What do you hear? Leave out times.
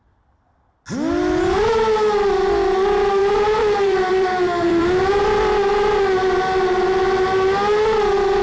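Electric motors and propellers of a small FPV drone, heard close up from its onboard camera.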